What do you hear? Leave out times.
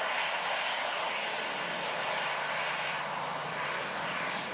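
Jet airliner's engines running loud and steady.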